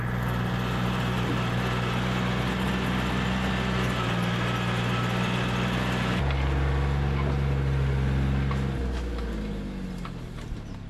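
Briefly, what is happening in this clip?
Yanmar crawler dumper's three-cylinder diesel engine running steadily, its pitch changing abruptly a few times.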